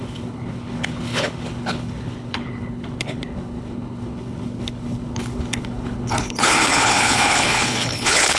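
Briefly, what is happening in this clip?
Scattered light metal clicks and taps of hand tools working a bolt on an outboard engine's housing, over a steady low hum.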